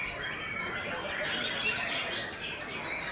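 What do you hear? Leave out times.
Many caged white-rumped shamas (murai batu) singing at once in a contest round: a dense, unbroken chorus of overlapping short whistled and sweeping notes.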